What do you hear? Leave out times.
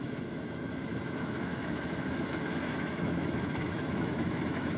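Kubota rice combine harvester running under load, its diesel engine and threshing machinery making a steady drone.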